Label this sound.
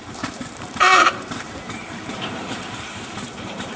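locomotive engine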